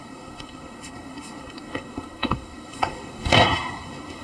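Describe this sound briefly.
Aluminium crankcase halves of a 1972 Yamaha 250 MX (DT2) engine being fitted together by hand: scattered light clicks and taps as the upper case is lowered onto the dowel pins and settled.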